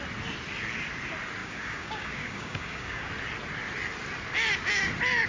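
A crowded flock of waterfowl (swans, mallards and Canada geese) calling in a steady background chatter, then a quick run of about four loud honks near the end.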